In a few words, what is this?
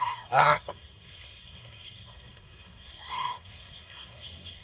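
goose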